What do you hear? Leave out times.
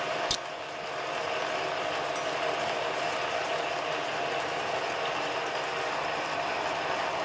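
1-inch annular cutter on a pedestal drill cutting through 5/8-inch A-36 steel plate at 150 rpm under power feed.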